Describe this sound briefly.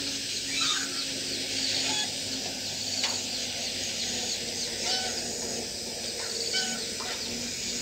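Spotted doves cooing softly in a low voice, over a steady high chirring of insects.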